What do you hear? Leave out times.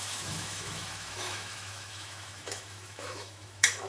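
Futka mushrooms sizzling as they fry in masala in a kadhai.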